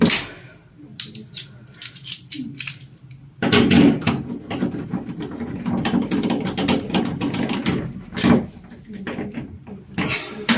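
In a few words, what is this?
socket wrench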